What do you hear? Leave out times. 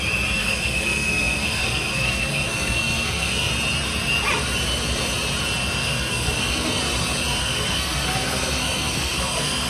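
Cuisinart electric hand mixer running with its beaters in a glass bowl of cake batter.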